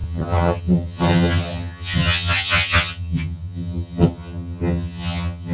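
Folded clothes rustling as they are lifted off a wardrobe shelf, followed by a few short, soft knocks against the shelf in the second half.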